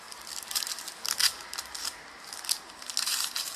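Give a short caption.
Foil wrapper of a pack of basketball trading cards crinkling and crackling in irregular bursts as it is torn open and the cards are pulled out.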